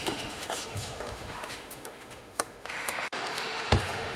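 Sharp clicks of a table tennis ball off bats and table, a few spread out, the loudest near the end, over a soft even background of hall noise that rises about three seconds in.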